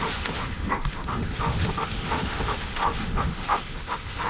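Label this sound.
dog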